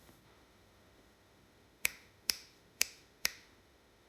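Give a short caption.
Fingers snapping near a deaf kitten's head as a hearing test.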